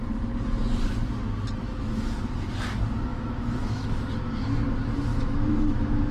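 JCB Fastrac 8330 tractor's six-cylinder diesel running steadily under light load as the tractor creeps forward at walking pace, heard from inside the cab. The engine note rises slightly about four and a half seconds in, with a few light knocks over it.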